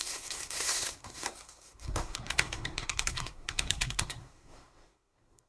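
Rapid light clicking like typing on a computer keyboard, in two quick runs with a short break between them, stopping about five seconds in.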